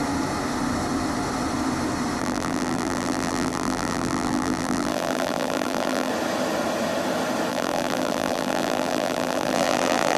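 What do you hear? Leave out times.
Steady jet engine and rushing airflow noise heard from inside a fighter jet's cockpit in flight. Its tone changes abruptly several times.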